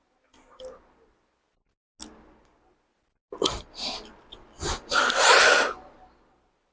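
A man's forceful breaths out while straining into flexing poses: a short puff, then a few quick huffs, then the loudest, a breathy exhale about a second long near the end.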